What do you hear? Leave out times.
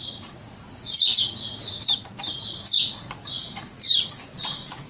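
Pleci Lombok (kecial kuning) white-eye chirping.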